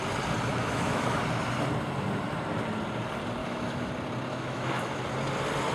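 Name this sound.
truck engine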